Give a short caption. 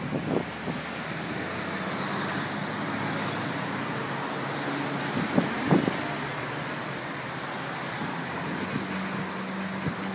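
Street traffic noise from passing cars.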